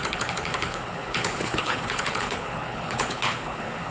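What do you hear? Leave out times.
Computer keyboard typing: irregular short bursts of key clicks.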